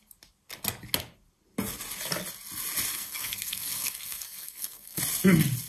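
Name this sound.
bubble wrap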